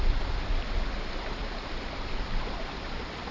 沙河溪, Gongguan Township - stream
stream, traffic sound, Binaural recordings, Sony PCM D100+ Soundman OKM II